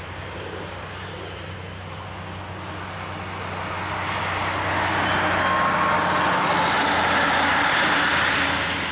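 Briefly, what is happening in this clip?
Airbus A320 jet engines and the rush of air as the airliner rolls out along the runway after touchdown.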